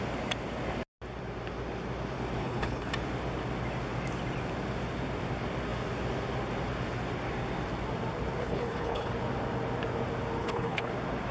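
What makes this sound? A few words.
ship engine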